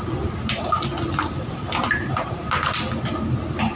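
Thick liquid surfactant pouring in a thin stream into a basin of water, giving faint scattered splashes and ticks. A steady high-pitched insect trill, like a cricket's, runs underneath.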